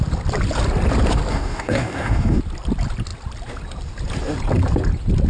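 Double-bladed kayak paddle strokes dipping and splashing, with wind rumbling on the microphone. Two sharp knocks stand out, about two seconds in and again about five seconds in.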